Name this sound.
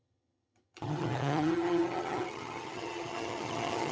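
blender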